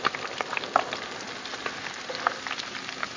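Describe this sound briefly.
Chicken pieces coated in crushed potato chips deep-frying in hot oil: a steady sizzle full of small crackles and pops.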